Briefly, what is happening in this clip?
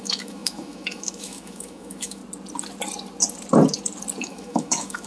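Wet squelching and slapping of a hand kneading a thick yogurt marinade into raw chicken thighs in a stainless steel bowl.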